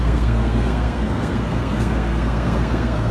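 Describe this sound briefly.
Steady low hum inside a stopped JR East E231-500 series Yamanote Line electric train car.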